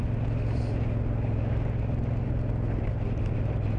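2016 Yamaha MT-07's 689 cc parallel-twin running through an Akrapovic 2-into-1 carbon exhaust at a steady cruise, engine note holding constant with no revving, under wind and road noise on the rider's microphone.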